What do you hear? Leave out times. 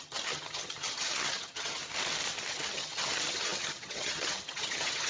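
Clear cellophane wrap crinkling and rustling as it is gathered and scrunched by hand around the top of a gift basket.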